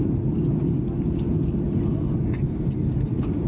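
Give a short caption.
Cabin noise of an Airbus A330-200 on the ground with its engines running: a steady low rumble with a constant hum, and a few light clicks.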